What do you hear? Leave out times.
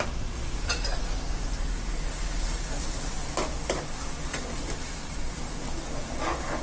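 A metal spoon stirs a thick chili-paste sauce simmering in a granite-coated non-stick wok. The spoon scrapes the pan and knocks against it now and then.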